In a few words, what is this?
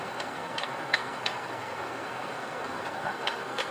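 hand tools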